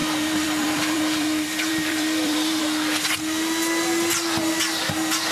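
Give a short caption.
Vacuum cleaner running with a steady hum as its hose nozzle works over a car's back seat.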